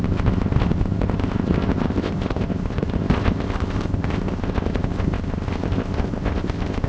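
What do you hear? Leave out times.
Golden Wolf 150 motorcycle engine running steadily under way, with heavy wind noise rushing over the camera microphone.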